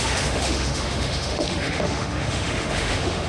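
Water sloshing in a plastic bucket as a gloved hand moves small live baitfish about in it, with a few light knocks, over a steady low rumble.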